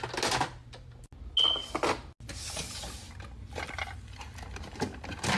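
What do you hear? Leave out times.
Plastic packaging being handled: irregular crinkles, rustles and sharp taps as a boxed set of false eyelashes and a holographic plastic mailer bag are handled, over a low steady hum.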